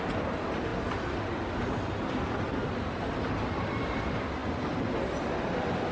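Moving escalator running with a steady mechanical rumble.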